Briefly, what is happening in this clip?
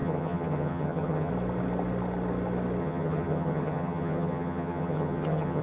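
An aquarium pump humming steadily, with an even hiss of moving water over the hum.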